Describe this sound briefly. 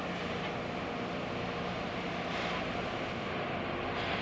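Loram rail grinder at work: a steady diesel engine drone under the grinding noise of its stones on the rail.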